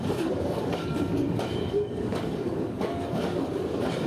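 Freight train rolling on the track: a steady rumble and clatter of wheels on the rails with irregular knocks, and a few faint high squealing tones about a second in.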